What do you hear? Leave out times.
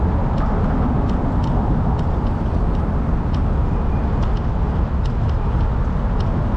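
Steady wind rush on the microphone of a bicycle-mounted action camera while riding, mixed with traffic noise from the roadway alongside. Scattered light ticks sound through it.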